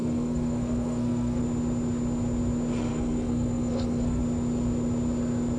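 Microwave oven running: a loud, steady hum with a constant low tone.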